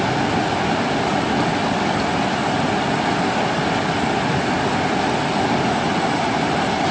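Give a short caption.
Shallow rocky stream rushing steadily over riffles, with a few short splashes and knocks as someone wades through the current.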